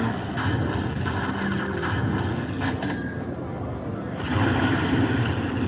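Lightning Link Tiki Fire slot machine playing its bonus win count-up sounds as the win total climbs after the free spins are completed.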